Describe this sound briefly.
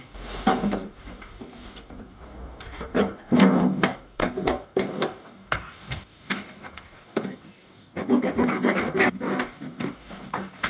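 Hands working a plastic jug: irregular bouts of rubbing and scraping as a marker traces a line on the plastic, and a utility knife blade cutting into the jug. Sharp small clicks and knocks of plastic being handled come between the scrapes.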